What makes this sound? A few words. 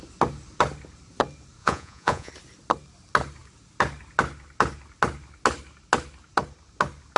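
hammer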